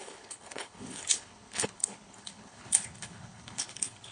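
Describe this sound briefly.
Paper and plastic packaging wrap being handled and pulled open by hand.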